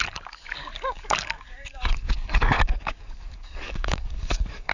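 Lake water sloshing and splashing around a camera held at the surface by a swimmer, with repeated sharp splashes and a heavy low rumble in the middle as water washes over the housing.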